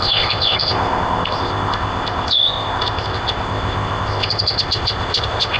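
Red-winged blackbird calling: a quick run of descending whistled notes at the start, one loud down-slurred whistle about two and a half seconds in, then a string of short sharp chip notes near the end.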